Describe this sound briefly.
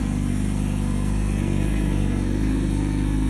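Yamaha YZF-R6 inline-four sport-bike engine running through an Akrapovič exhaust, held at a steady idle with only slight changes in pitch.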